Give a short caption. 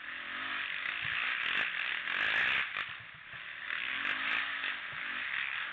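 Quad (ATV) engine running while riding a dirt trail, its pitch rising and falling with the throttle, with clatter and knocks from the bumpy ground.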